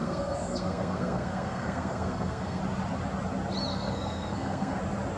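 Airbus A320 jet airliner making a steady, distant rumble with a low hum as it lands and rolls out on the runway. Short high whistled bird calls sound over it about half a second in, around three and a half seconds in and near the end.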